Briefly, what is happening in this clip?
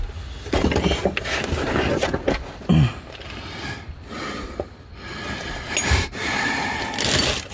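Irregular metallic clinks and knocks.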